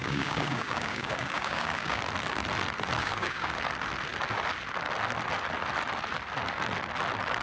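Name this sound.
wind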